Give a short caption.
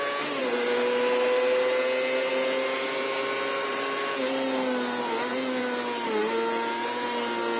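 1990s Kawasaki ZXR250's 250 cc inline-four engine howling at very high revs, around 15,000–16,000 rpm.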